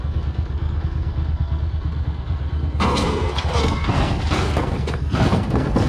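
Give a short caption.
Motorcycle engine running with a low, steady rumble.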